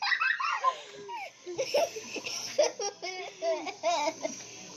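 Laughter and giggling in short, repeated bursts, dying away about four and a half seconds in.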